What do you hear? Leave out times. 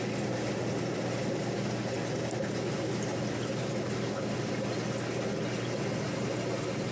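Aquarium filter running: steady water and air noise with a low hum.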